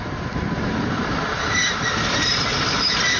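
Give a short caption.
Wheels of a string of open coal wagons squealing in several steady high tones as a PKP Cargo SM42 diesel shunting locomotive moves them slowly, with the engine rumbling underneath.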